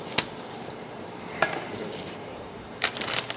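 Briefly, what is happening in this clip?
Handling sounds at a kitchen counter as rotis and utensils are moved about.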